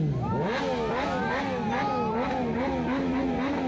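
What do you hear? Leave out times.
Motorcycle engines revved hard while standing, more than one at once.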